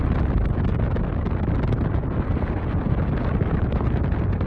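Strong sandstorm wind buffeting the microphone: a loud, steady low rumble with a rustling hiss, no let-up.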